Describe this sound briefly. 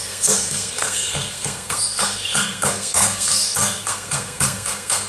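Wooden pestle pounding and mashing roasted, peeled eggplant in a ceramic bowl.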